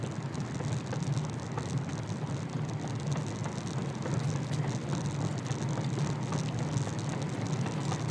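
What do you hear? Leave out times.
Steady rolling noise of a bicycle ride picked up by a phone mounted on the bike: road and wind noise with light rattling and ticking from the bike.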